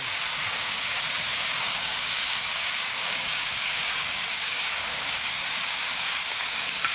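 Meat, onions and freshly added honey mushrooms sizzling steadily in oil in a sadj pan over a campfire.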